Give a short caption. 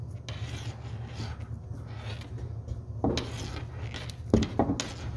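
Cloth harness tape being pulled off the roll and wrapped around a thin wire splice: soft, irregular rubbing and rasping.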